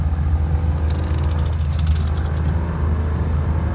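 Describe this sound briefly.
Tractor engine idling steadily with a low hum, with a few light metallic knocks as the graveside lowering frame is taken apart.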